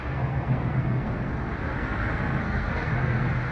berlin, baumschulenweg: neben autobahnbrücke - borderline: berlin wall trail, close to highway bridge
traffic noise close to the bridge
borderline: september 24, 2011
Berlin, Germany